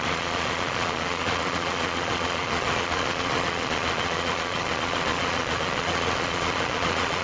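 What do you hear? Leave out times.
Used Cummins 5.9L 12-valve inline-six diesel being run in on a test stand, its throttle worked by hand at the injection pump: the engine speed dips and climbs a couple of times.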